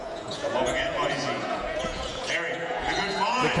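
Live court sound of a basketball game in a large gym: the ball bouncing and players' and spectators' voices shouting, the shouting swelling toward the end as a player scores at the rim and draws a foul.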